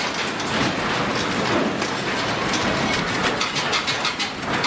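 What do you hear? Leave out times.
Steel station roof and platform fittings rattling and clattering without letup as an earthquake shakes the station.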